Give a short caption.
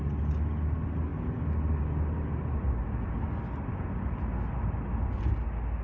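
Car driving, heard from inside the cabin.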